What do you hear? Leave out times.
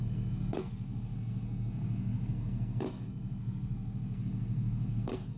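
A steady low hum.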